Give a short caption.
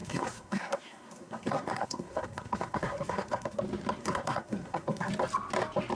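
Fingertips pressing and patting soft yeast dough out across a round aluminium baking tray.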